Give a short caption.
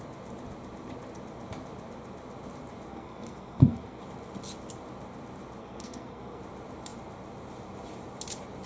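A cat rolling and playing with a string toy on a wooden floor.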